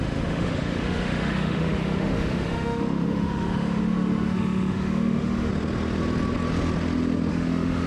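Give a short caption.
Sodi kart engine heard onboard at racing speed, its pitch rising and falling with the throttle.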